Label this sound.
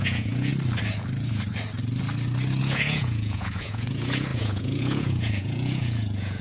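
quad bike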